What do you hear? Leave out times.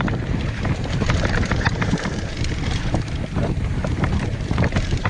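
Mountain bike ridden fast down a dirt forest trail, heard from a camera on the bike or rider: heavy wind rushing over the microphone, with tyre noise and constant small rattles and knocks as the bike goes over bumps.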